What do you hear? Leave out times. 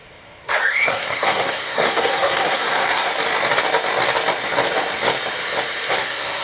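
Electric hand mixer whipping egg whites in a stainless steel bowl, with irregular clicks over the motor's running.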